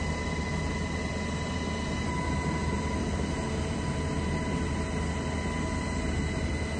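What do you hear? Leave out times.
HH-60 Black Hawk helicopter's turbine engines and rotor running, heard from inside the cabin with the side door open: a steady loud rush over a low hum, with a high-pitched whine.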